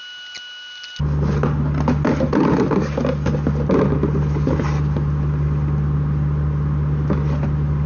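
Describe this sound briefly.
Objects being handled on a workbench.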